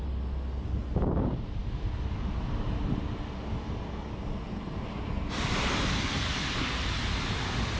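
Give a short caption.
Steady low rumble of distant vehicle traffic with wind on the microphone.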